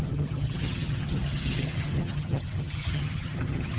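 Strong wind buffeting the microphone as a heavy, steady rumble, with a rushing water-like hiss that swells and fades every second or two.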